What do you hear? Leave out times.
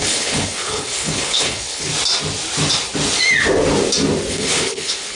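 Thin plastic bag crinkling and rustling as it is pulled onto a hand as a glove, with short high-pitched calls in the background.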